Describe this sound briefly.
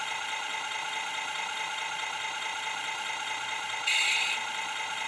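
Steady high mechanical whine with many even tones from a radio-controlled scale model excavator's small electric motors and pump as it digs wet mud and swings its loaded bucket.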